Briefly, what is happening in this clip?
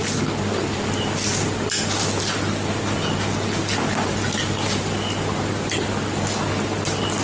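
Close-miked eating: soft, irregular wet clicks and smacks of chewing and of fingers mixing rice and fish curry on a steel plate, with a couple of sharper clicks, over a faint steady low hum.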